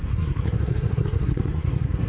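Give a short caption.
Triumph Speed Twin 1200's parallel-twin engine running steadily at low speed on a rough dirt track.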